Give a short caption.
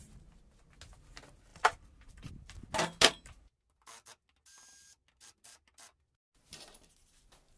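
Handling of a Greenworks cordless circular saw on a workbench: scattered clicks and knocks as its base and levers are set and adjusted.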